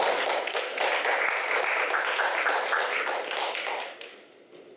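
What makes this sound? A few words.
applause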